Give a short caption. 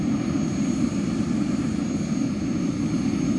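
JetCat PHT3-XL model gas turbine running steadily in a large-scale RC Bell 430 helicopter, with its main rotor turning. A steady high whine sits over the rotor and engine noise, with no change in pace.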